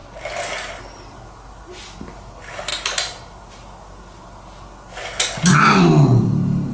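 A cat's short hiss followed by a low growl that falls in pitch, starting about two-thirds of the way through and lasting about a second and a half. Earlier there are soft rustles and a few light clicks.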